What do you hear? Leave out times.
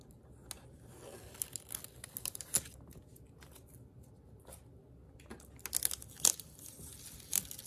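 Handling noise from hands moving over the plastic case of a gaming PC: scattered light clicks and crackles.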